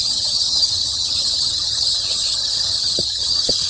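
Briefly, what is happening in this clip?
Steady, high-pitched chorus of insects in summer woodland.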